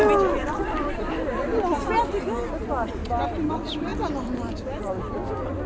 Katharinenstraße, Dortmund, Germany - onebillionrising, joining the dance...
...joining the dance… mics in my ears… good to see that quite a few men are joining the dance...
global awareness of violence against women